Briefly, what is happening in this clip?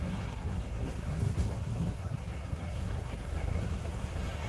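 Jeep engine running at low speed while driving over a rough gravel track, heard from inside the cab, with a few sharp knocks from the body.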